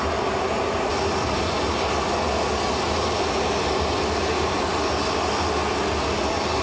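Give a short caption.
Steady jet-engine noise of aircraft running on an airfield, a continuous even roar and hiss that shifts slightly in tone a few times.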